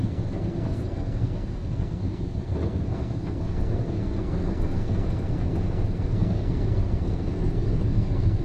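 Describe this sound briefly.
Albach Diamant 2000 chipper running under load, chipping softwood logs fed in by its crane grapple: a loud, steady, low mechanical drone from inside the operator's cab.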